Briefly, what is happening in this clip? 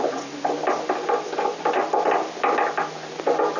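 Irregular metallic clicks and light knocks of tools and parts being handled at a hand-tractor crawler's gearbox clutch, over a faint steady low hum.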